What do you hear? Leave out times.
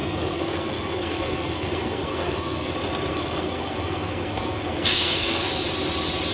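Steady rumble of a JR West KiHa 120 diesel railcar heard from inside the car.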